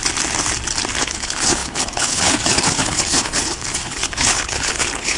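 Thin plastic sleeve crinkling irregularly as a pair of glasses is worked out of it by hand.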